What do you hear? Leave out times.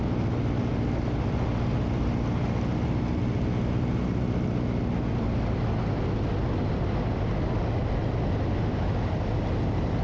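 Biplane's piston engine and propeller running steadily in cruise flight, with the rush of air over the wing.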